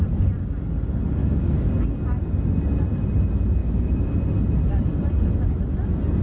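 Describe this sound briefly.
Airbus A319 jet engines at takeoff thrust, heard inside the cabin over the wing, with the steady loud rumble of the takeoff roll.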